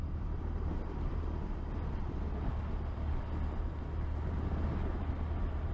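Touring motorcycle riding along a wet road: a steady low engine hum under an even rush of wind and road noise.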